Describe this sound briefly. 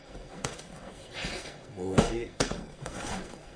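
A plastic water bottle being flipped and landing on a wooden floor: a few sharp thumps.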